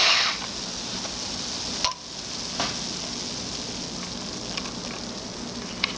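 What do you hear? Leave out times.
Electric food mixer running steadily with a whine, its beaters whisking a liquid drink in a bowl.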